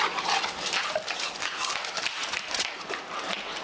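Dogs trotting on leashes over paving: a quick, irregular run of clicks and light metallic jingles.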